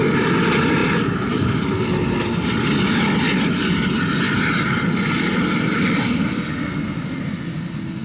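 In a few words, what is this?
jet engine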